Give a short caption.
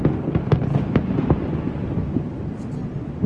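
Fireworks going off: a quick, irregular run of sharp pops and bangs over a steady low rumble.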